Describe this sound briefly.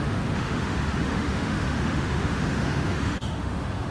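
Steady outdoor noise of the Umgeni River in flood, with a low rumble of wind on the phone's microphone.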